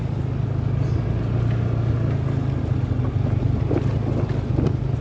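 Motor scooter's small engine running at a steady pace while riding over a rough, unpaved road, with wind noise on the microphone. A couple of faint knocks about three and a half and four and a half seconds in.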